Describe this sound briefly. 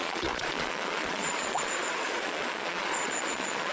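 River water flowing steadily, with a few faint light clicks.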